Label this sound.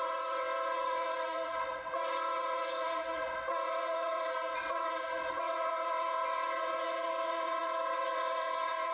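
train horn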